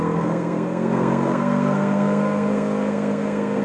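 Kawasaki Ninja motorcycle engine running steadily at cruising speed while riding, its pitch rising slightly about a second in and then easing gently.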